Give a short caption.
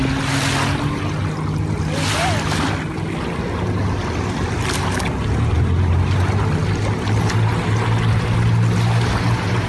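A distant motorboat engine drones steadily.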